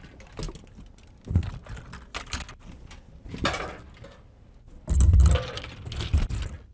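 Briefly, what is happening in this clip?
Handling noises: scattered clicks, rattles and rustles.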